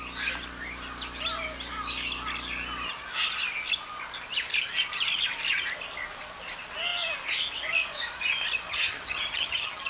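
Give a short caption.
Many small birds chirping continuously in a dense chorus.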